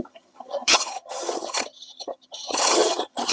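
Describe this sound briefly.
Close-up eating sounds: noodles slurped from a bowl in three long, noisy slurps, with wet chewing and small mouth clicks in between.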